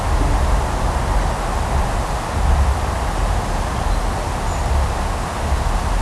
Creaking tree 1 internal and external, Vogelsang, Zehdenick, Germany - Creaking tree 1 internal and external sounds mixed
There is also a lovely deep bass from wind blowing through the upper branches and leaves even when it is not creaking.
The contact mics are simple self made piezos, but using TritonAudio BigAmp Piezo pre-amplifiers, which are very effective. They reveal bass frequencies that previously I had no idea were there.
Brandenburg, Deutschland